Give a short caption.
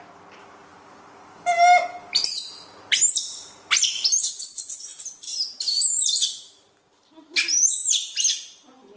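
Young macaque monkeys calling.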